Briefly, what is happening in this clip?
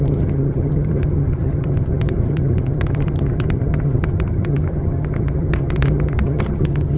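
Steady low rumble of a car driving at road speed, engine and tyre noise heard from inside the cabin.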